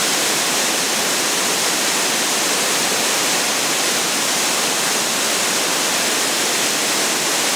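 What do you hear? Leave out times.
Steady rushing roar of water overflowing a dam's concrete spillway and cascading down the rock face below, a high-water release from a reservoir swollen by heavy rain.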